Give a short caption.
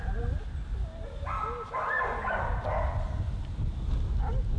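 A young Boxer mix dog whimpering and yipping in short high-pitched bursts, several times, over a low rumble.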